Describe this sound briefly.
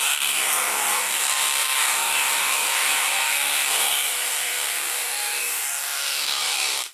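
Rechargeable Remington beard trimmer running with a steady electric buzz as it cuts along a sideburn.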